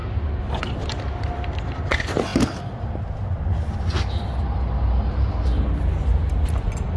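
Handling noise from a phone camera being moved around under a car: a few sharp knocks and clicks about two seconds in and faint ticks near the end, over a steady low hum.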